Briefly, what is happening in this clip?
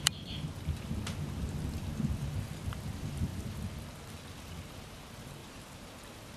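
Steady rain falling.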